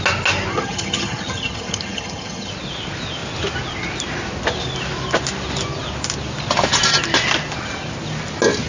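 Wooden knocks and clatters as sticks of firewood are laid into a clay charcoal stove: three sharp knocks at the start, a cluster of lighter clatters around the middle, and the loudest knock near the end. Faint chicken and bird calls sound in the background.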